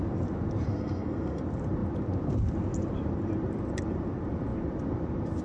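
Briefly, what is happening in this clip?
Steady road and engine noise inside a moving car's cabin.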